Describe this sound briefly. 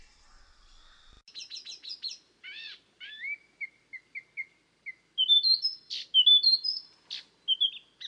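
Kon Ka Kinh laughingthrush (chestnut-eared laughingthrush) calling: a run of short, varied whistled chirps and quick up-and-down phrases with brief pauses.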